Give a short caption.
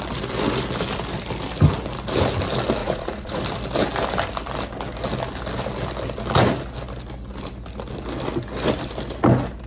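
Cereal box being opened: cardboard top flaps pulled apart and the plastic liner bag crinkling as it is pulled open and torn. Continuous irregular crinkling with a few sharp louder snaps.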